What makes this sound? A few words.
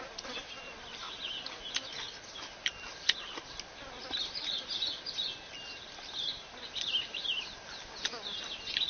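wildlife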